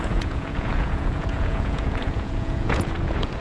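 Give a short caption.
Wind rushing over the microphone and mountain bike tyres rolling over a dirt trail at speed, with scattered sharp clicks and rattles from the bike.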